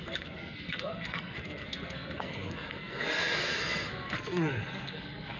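A person eating by hand, with scattered sharp mouth clicks and lip smacks, a hissing breath lasting about a second around two and a half seconds in, and a short falling vocal sound shortly before the end.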